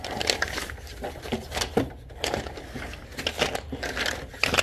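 Horizontal window blind slats rustling and clicking as they are pushed aside, an irregular run of short crinkly rattles.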